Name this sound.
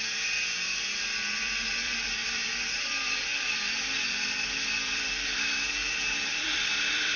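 snowmobile engine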